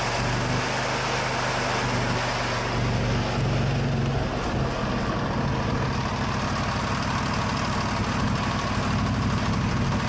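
John Deere L120 riding mower engine starting at once and then running steadily. It sounds smooth, which the owner puts down to a new fuel pump.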